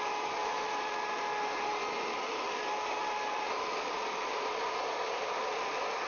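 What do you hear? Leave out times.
Ryobi router running steadily, cutting a hinge mortise into the edge of a solid-core wooden door; it starts and stops abruptly and is by far the loudest sound. Before it, light pencil scratches and clicks of marking with a metal square; after it, quiet handling clicks of a door hinge being fitted.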